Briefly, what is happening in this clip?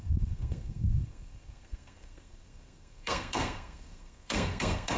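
Hammer tapping about a dozen times in short groups of two to four, each strike sharp with a brief ring, fitting framing and trim on a polycarbonate greenhouse wall.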